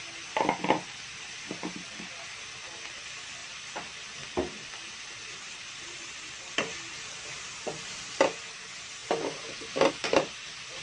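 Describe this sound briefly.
Sliced vegetables sizzling in a non-stick frying pan while a wooden spatula stirs them, knocking and scraping against the pan at irregular intervals over a steady frying hiss.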